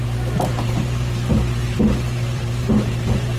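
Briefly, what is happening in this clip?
A steady low mechanical hum runs throughout.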